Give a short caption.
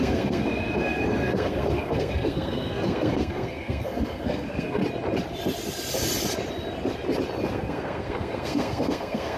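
A passenger train's coaches running over rail joints and points, the wheels knocking and clattering in quick irregular strokes over a steady rumble.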